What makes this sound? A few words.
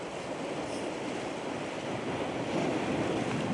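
waves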